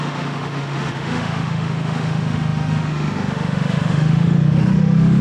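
Diesel locomotive engine running as a passenger train approaches head-on, a steady low drone that grows louder from about four seconds in.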